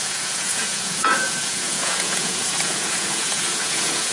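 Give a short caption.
Frog legs frying in oil in a cast iron skillet over a campfire: a steady sizzle. It is broken by scattered sharp clicks and knocks.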